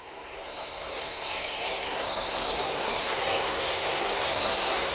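Outdoor ambience fading in: a steady hiss of open-air background noise with small birds chirping, several short chirps in the first few seconds and another near the end.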